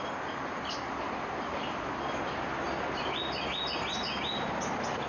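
Small songbirds chirping in short, high notes, with a quick run of four chirps about two and a half seconds in, over the steady rush of nearby highway traffic. The recordist takes the chirps for birds warning each other about a perched hawk.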